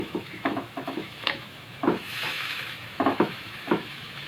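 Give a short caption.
Silicone spatula stirring cassava leaves and meat in a nonstick wok: faint, irregular taps and scrapes against the pan over a faint frying sizzle that comes and goes.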